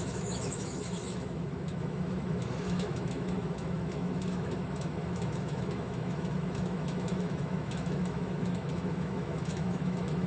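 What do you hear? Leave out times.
Motor-driven grain mill running steadily as it crushes malted grain fed from the hopper, a continuous low mechanical drone.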